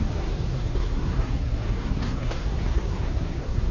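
Steady hiss and low rumble of a handheld camera's background noise, with a few faint short clicks scattered through.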